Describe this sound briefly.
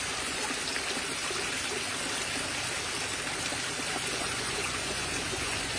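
Small rocky creek running over rocks and little cascades: a steady rush of flowing water.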